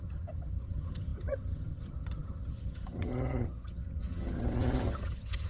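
Retriever letting out two drawn-out, low, whining moans, about three and four and a half seconds in, with a steady wind rumble on the microphone.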